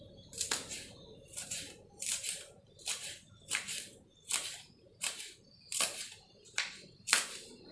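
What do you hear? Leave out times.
Small knife slicing green beans against a wooden cutting board.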